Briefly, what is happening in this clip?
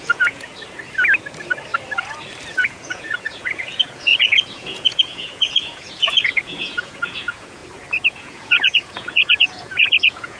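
Female common quail calling: short, high call notes repeated over and over.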